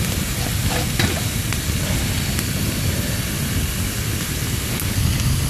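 Campfire of damp wood burning with a steady hiss and sizzle and a few sharp crackles, the loudest about four and a half seconds in.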